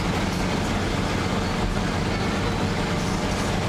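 Car driving at a steady speed on a paved road, heard from inside the cabin: a steady low engine hum under tyre and road noise.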